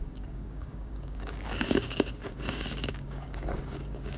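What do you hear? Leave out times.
Someone biting and chewing freezer frost in close-up: crisp, irregular crunches throughout.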